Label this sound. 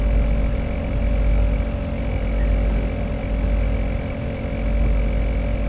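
hum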